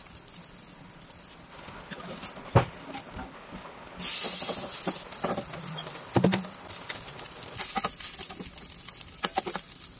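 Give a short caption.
Oil sizzling in a stainless steel frying pan as carrot, cabbage and egg fritters fry.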